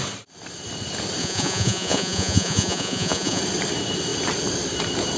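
Steady drone of cicadas (tonggeret) with a few faint ticks. The sound drops out briefly just under half a second in, then returns.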